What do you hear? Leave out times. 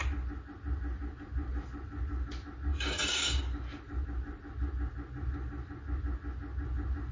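Steady low hum with a few small clicks and taps of hand tools on a soldering job: tweezers, pliers and a soldering iron working a cable connector.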